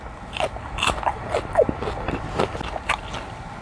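A person biting into and chewing a slice of raw cucumber: a run of crisp, wet crunches at an irregular pace, picked up close by a clip-on microphone.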